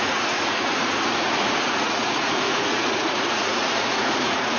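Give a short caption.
Freight train passing.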